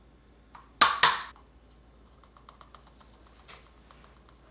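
Two sharp clicks of a small hard plastic cup being knocked and set down about a second in, then faint light ticking as ground coffee is tipped from a paper cup into it.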